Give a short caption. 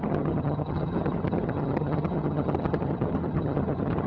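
Steady, loud wind buffeting on the microphone mixed with the running of a Maule M7-260 amphibious floatplane's six-cylinder Lycoming engine, as the plane moves across the water throwing spray off its float.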